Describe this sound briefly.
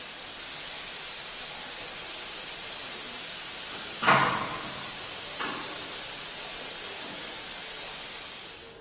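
Steam hissing steadily from a standing BR Standard Class 9F steam locomotive.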